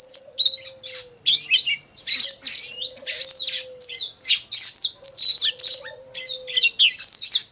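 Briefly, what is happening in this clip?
Oriental magpie-robin singing a fast, almost unbroken run of varied whistled phrases that sweep up and down.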